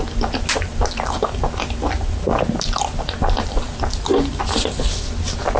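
Mouth sounds of chewing a cream-filled donut: soft bites and wet, irregular chewing clicks.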